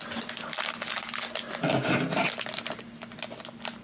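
Crinkly plastic blind-bag wrapper being squeezed and handled, a quick run of small crackles.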